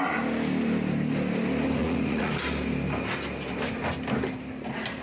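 Young cattle lowing: a moo ends just after the start and deep lowing carries on for about two seconds. Then come several sharp knocks and clatters, about one every half second.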